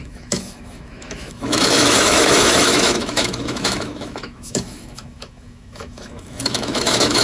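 Singer Featherweight sewing machine stitching in stops and starts. It runs for about two seconds, stops, and starts again near the end, with a single click in each pause.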